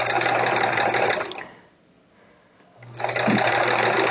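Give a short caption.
Electric sewing machine stitching in two runs.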